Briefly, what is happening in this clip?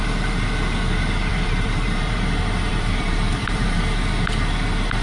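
Steady low hum of a parked car idling, heard from inside the cabin.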